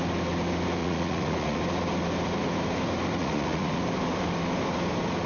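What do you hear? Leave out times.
Cessna 150's four-cylinder Continental O-200 engine and propeller running steadily in flight, heard inside the cabin as an even, unbroken drone with airflow noise.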